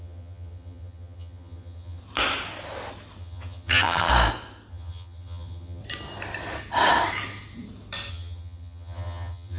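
A woman sighing and breathing out heavily several times. The loudest breath comes about four seconds in.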